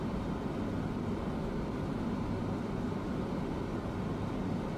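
Steady hum of a parked car's idling engine and air-conditioning blower, heard inside the cabin.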